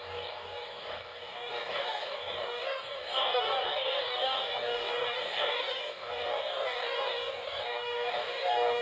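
Radio sound with a narrow, old-broadcast tone: hiss with several steady tones drifting in level. It starts just after the beginning and cuts off suddenly at the end.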